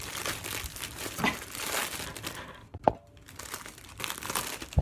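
Thin plastic cake wrapper torn open with the teeth and pulled apart by hand, crinkling and crackling, with a short lull and a sharp snap about three seconds in.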